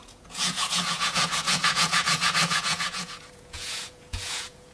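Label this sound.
file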